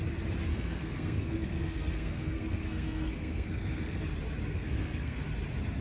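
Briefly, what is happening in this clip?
An Aurizon diesel freight locomotive and a long rake of coal hopper wagons roll past.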